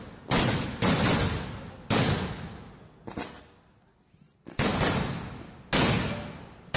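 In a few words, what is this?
fireworks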